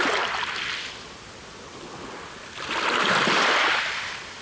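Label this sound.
sea waves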